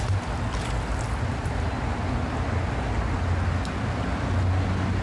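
Steady low rumble with a faint steady hum, like distant traffic, and one sharp slap about a third of half a second in.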